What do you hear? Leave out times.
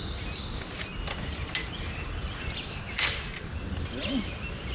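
Telescoping flagpole being extended section by section, with a few sharp clicks as the sections slide and lock.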